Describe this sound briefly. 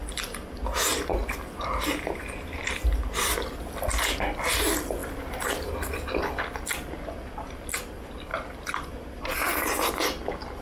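Close-up mouth sounds of eating black noodles: wet chewing with irregular smacks and clicks, and a couple of longer slurps as noodles are sucked in.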